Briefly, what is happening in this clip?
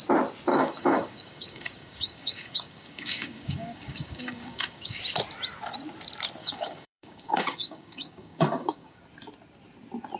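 Chickens.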